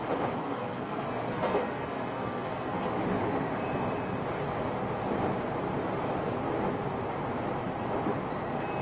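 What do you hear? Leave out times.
A JR Kyushu 813 series electric train running, heard from inside the front car as steady running noise from the wheels and rails.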